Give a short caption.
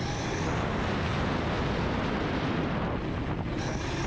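Onboard sound of a Traxxas E-Revo 2 electric RC monster truck driving fast over cobblestones: a loud, rough rumble with the motor's whine rising and falling as it speeds up and slows.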